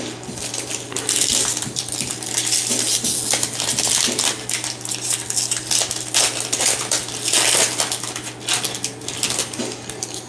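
Foil wrapper of a 2023 Bowman Platinum trading-card pack being torn open and crinkled by hand, an irregular crackling that is busiest through the middle and thins out near the end.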